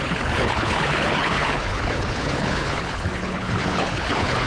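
Small waves washing over and splashing against the rocks of a jetty in shallow water, a steady wash that swells a little about half a second in.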